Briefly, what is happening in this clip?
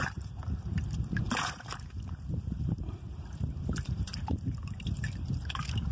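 Water sloshing and splashing in a bucket holding live tilapia, with a few sharper splashes.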